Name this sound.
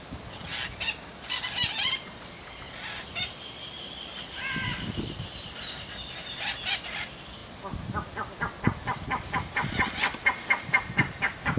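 bird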